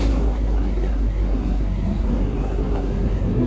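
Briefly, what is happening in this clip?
Inside a ZiU-682V trolleybus under way: a steady low rumble of the running vehicle.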